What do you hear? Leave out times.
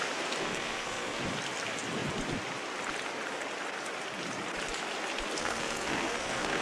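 Loud, steady rush of storm rain and floodwater during a nor'easter coastal flood.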